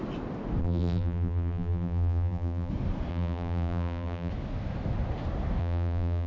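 Strong wind buffeting the microphone, with a steady low rumble, over small waves washing across pebbles and sand at the water's edge. About a second in there is a brief louder rush.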